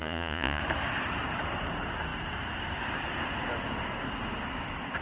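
Steady road and tyre noise from cars driving past on the street, with a small click about half a second in and another near the end.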